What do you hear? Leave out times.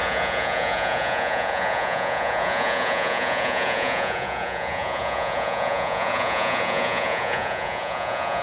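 Remington hand-held hair dryer on its cool setting blowing air onto a wet acrylic pour painting.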